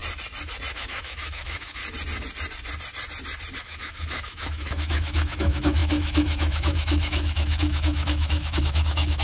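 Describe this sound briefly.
A hand-held rotary tool whines as its small polishing wheel buffs a plated sharpener part, and its pitch wavers up and down.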